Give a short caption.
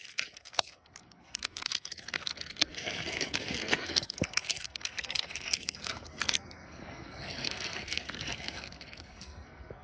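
Plastic food wrapping crinkling and tearing as a monkey handles and pulls at it.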